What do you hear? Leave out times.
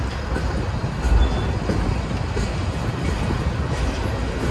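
Freight cars of a mixed freight train, covered hoppers and tank cars, rolling past on steel rails with a steady rumbling rush of wheels on track.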